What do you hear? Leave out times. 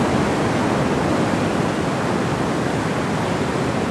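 Ocean surf breaking and washing in foam around shoreline rocks: a continuous rushing wash that swells gently as waves come in.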